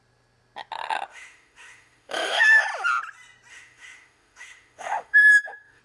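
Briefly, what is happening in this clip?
Amazon parrots squawking and chattering in several short bursts.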